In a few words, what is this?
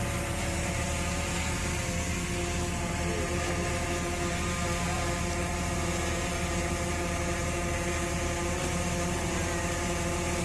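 drone, Morse code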